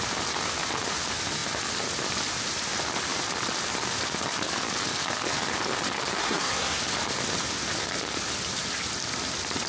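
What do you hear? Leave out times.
Heavy rain falling and spattering on surfaces.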